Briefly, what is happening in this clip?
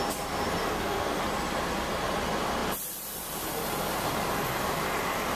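Hong Kong double-decker electric tram running along its track.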